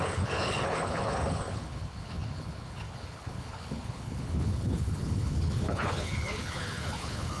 Poznan, university campus construction site - another construction site
at the beginning of the recording a truck passing just by the mics, then various construction sounds